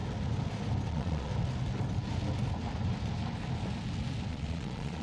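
Steady rumble of a car driving through water running across a flooded road, heard from inside the cabin, with the hiss of tyre spray and rain against the windshield.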